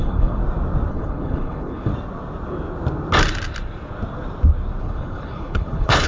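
Steady low rumble with three short, sharp hits of a football being struck: one at the start, one about three seconds in, and one near the end.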